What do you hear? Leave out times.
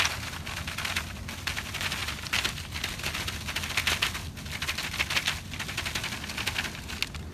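Mosquito-trap filter of window screen over hardware cloth being shaken and patted by hand over a paper sheet to knock dried dead mosquitoes loose: rapid crackly tapping and rattling in bouts.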